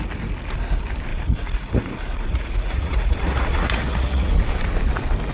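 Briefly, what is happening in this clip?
Electric mountain bike ridden over stony trail: tyres rolling over rocks and the bike knocking and rattling.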